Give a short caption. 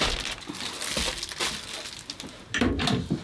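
Irregular handling noises: rustling, clicks and knocks as things are moved about and set down, with no steady rhythm.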